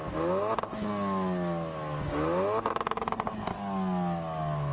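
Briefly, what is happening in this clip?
Ford Focus RS's turbocharged 2.3-litre four-cylinder EcoBoost engine revved hard and repeatedly while standing, heard at the exhaust tailpipes. Each blip climbs quickly and falls back more slowly, about a dozen times.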